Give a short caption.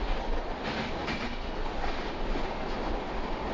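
Hemkunt Express passenger train running at speed, heard from an open coach doorway: a steady rumble and clickety-clack of the wheels on the rails as it crosses a steel truss bridge, with wind buffeting the microphone.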